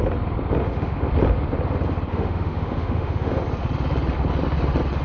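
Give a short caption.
Motorcycle running steadily at low speed, with a low rumble and occasional sharp knocks.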